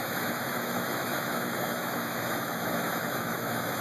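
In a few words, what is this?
radial engine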